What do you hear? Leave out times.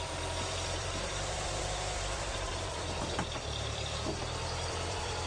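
A few knocks and clatter.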